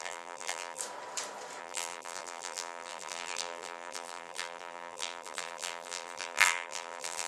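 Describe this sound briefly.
Small irregular clicks and crackles of a chocolate bar's wrapper being handled and a knife cutting on a cutting board.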